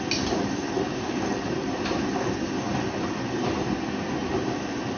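Front-loading washing machine drum turning dark laundry through a high water level during a rinse: a steady churning and sloshing rumble, with a sharp click about half a second in.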